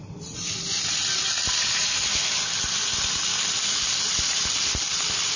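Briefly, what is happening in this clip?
Thick beef sirloin steak sizzling in hot oil in a frying pan.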